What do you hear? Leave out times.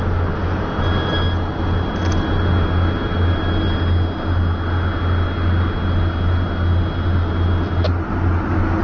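Road traffic passing by, one vehicle with a falling pitch early on.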